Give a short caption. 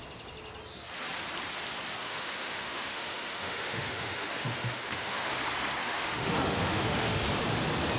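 A series of outdoor sounds that change abruptly at edits.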